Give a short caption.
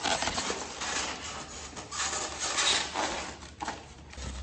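Cardboard box and foam packaging rustling and scraping as a toy fire truck is pulled out of its packaging.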